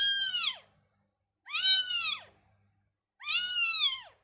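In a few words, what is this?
kitten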